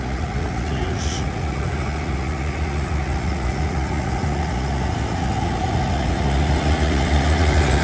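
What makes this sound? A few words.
train engine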